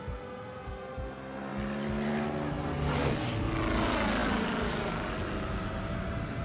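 Dirt bike engine running at high revs, swelling to a loud pass-by about three seconds in, its pitch dropping after it.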